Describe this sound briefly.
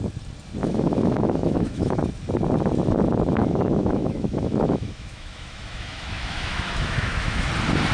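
Wind buffeting the microphone of a camera riding on a bicycle, with motor traffic passing close by. In the first part an engine hums steadily as a vehicle goes by with a whoosh.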